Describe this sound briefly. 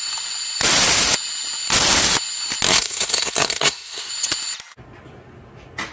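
Electric welder laying short tack welds on a steel go-kart motor-mounting plate.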